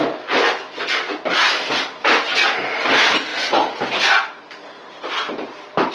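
Flat putty knife scraping and spreading liquid waterproofing membrane over fiberglass mesh tape on a backer-board wall. The strokes are short and repeated, about two a second, with a pause about four and a half seconds in and one more stroke near the end.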